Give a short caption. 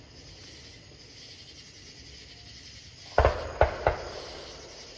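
Distant aerial fireworks display: shells bursting in irregular clusters of sharp bangs, each group trailing off in a long rolling rumble.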